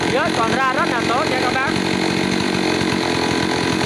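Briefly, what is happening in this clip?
Stihl MS 381 two-stroke chainsaw engine running, revved by the throttle in quick blips that rise to a high whine and drop back to a steady idle.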